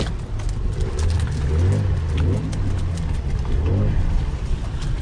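Steady low rumble of a fishing boat at sea, with wind buffeting the microphone, faint voices, and one sharp knock just after the start.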